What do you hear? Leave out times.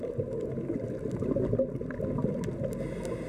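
Underwater scuba breathing through a regulator.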